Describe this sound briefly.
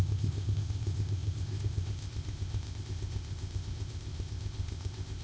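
Dodge Ramcharger's engine, fed by a newly installed Carter Thermoquad carburetor, running steadily at a constant speed, with no revving.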